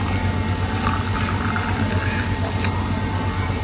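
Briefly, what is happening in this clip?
Water poured into a glass over powdered green drink mix, a faint, steady pour.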